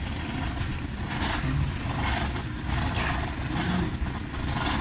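Motorboat engine running steadily at low speed, a continuous low rumble, with a hiss above it that swells and fades about once a second.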